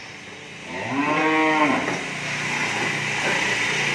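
A cow moos once, about a second in: a single call lasting about a second that rises and then falls in pitch.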